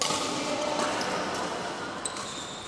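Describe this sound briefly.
Badminton rally in a large hall: a series of sharp racket strikes on the shuttlecock.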